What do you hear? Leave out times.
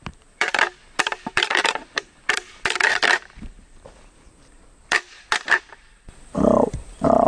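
Deer antlers rattled and clashed together.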